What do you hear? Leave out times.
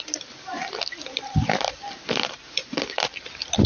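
Close-up chewing of a hard, brittle dark bar held near a clip-on microphone: a dozen or so sharp, irregular crunches with short quiet gaps between them.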